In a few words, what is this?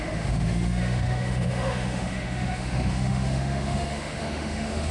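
dump truck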